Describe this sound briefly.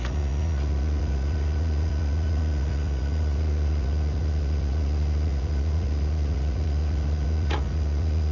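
Kubota BX25 subcompact tractor's three-cylinder diesel engine running steadily while the backhoe is worked.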